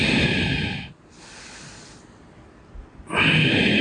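A man's heavy breathing close to a headset microphone during an exertive mobility drill: two loud, forceful breaths with a quieter breath between them.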